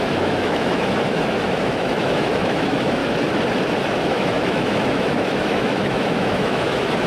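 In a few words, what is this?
stream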